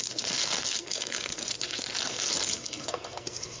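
Foil booster-pack wrapper of a Pokémon trading card pack crinkling as it is torn open and handled, loudest for the first two and a half seconds, then softer.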